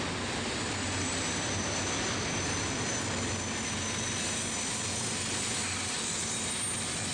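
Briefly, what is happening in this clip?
Diesel-hauled freight train approaching and rolling past with loaded ballast hopper cars: a steady low locomotive engine drone under the rumble of wheels on rail, with thin high wheel squeal.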